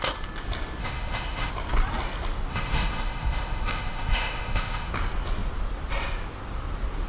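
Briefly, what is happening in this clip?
Paintball markers firing.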